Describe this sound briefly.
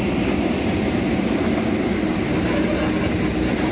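JCB backhoe loader's diesel engine running steadily as the backhoe arm digs the rocky roadside, with a few faint knocks of stone now and then.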